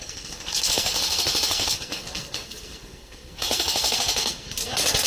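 Airsoft guns firing on full auto in three rapid bursts: one about a second long starting just under a second in, then two shorter bursts close together in the second half.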